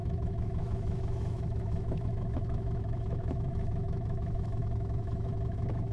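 Outboard motor running at a steady speed, pushing an inflatable boat, heard from aboard: an even drone with a steady whine over it and occasional light knocks.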